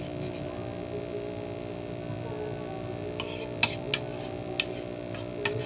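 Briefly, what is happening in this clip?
Metal spoon clinking and scraping against a ceramic plate in irregular sharp ticks while someone eats porridge, over a steady low hum.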